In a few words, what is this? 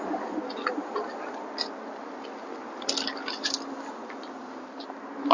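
clicks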